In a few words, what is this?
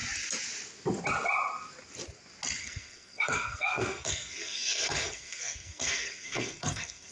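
chopping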